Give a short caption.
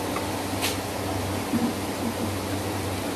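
A steady low machine hum with a few faint voices in the background.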